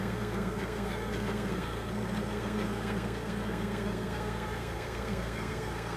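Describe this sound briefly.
Gasoline engine of a portable bandsaw sawmill, a modified Harbor Freight mill, running steadily under load while its band blade cuts through a large elm log.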